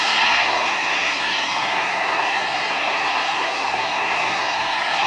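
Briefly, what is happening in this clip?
Airbus A320 jet engines running at taxi power as the airliner rolls on the ground.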